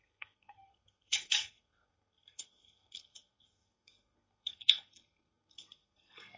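Close-up eating sounds: a woman biting and chewing food, with two sharp, noisy bites about a second in and again about four and a half seconds in, and smaller scattered mouth clicks between.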